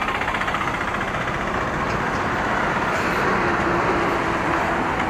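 Heavy diesel goods lorry driving past at close range, its engine running loud with a fast, even beat. The sound builds to its loudest a little after the middle.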